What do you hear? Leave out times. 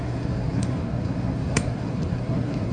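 Sharp plastic clicks, about fifteen at irregular intervals, as a laptop's plastic display bezel is pried and peeled off the LCD panel, over a steady background hum.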